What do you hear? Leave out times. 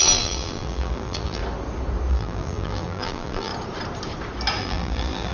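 Metal suspension parts and hardware clinking and rattling while they are handled and fitted, with some ringing metallic clicks. The sounds come in several short bursts with pauses between them.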